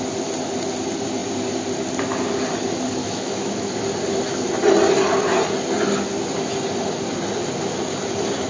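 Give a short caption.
A metal spoon stirring and scraping through a bubbling milk mixture in a non-stick pan.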